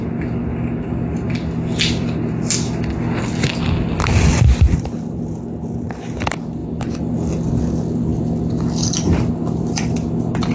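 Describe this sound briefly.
Scattered clicks, taps and knocks of things being handled on a kitchen counter.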